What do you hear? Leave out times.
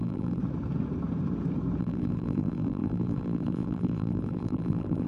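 Steady low rumbling noise.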